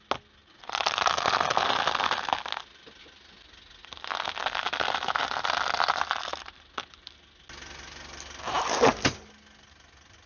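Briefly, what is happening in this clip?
A car tyre rolling over and crushing things in a series of loud crunches and cracks, starting with dry pasta crunching under the tread.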